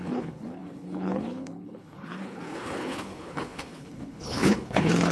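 Stadium Super Truck engines revving, their pitch sweeping up and down as the trucks jump and land close by. About four and a half seconds in comes the loudest part, a harsh crashing burst as trucks tumble over in a wreck.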